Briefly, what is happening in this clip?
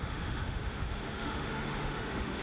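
Wind and road noise from a car driving with its window open, rushing steadily on the microphone.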